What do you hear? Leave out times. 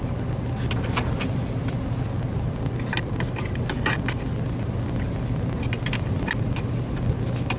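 Scattered small metal clicks and taps as an open-end wrench and the braided air hose's fitting are handled and tightened on an ARB twin air compressor.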